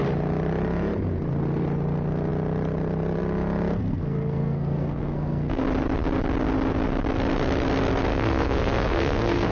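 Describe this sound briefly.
Vehicle engine accelerating through several gear changes.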